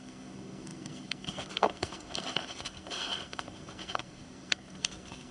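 Footsteps through dry fallen leaves: an irregular run of rustles and crackles, busiest in the middle.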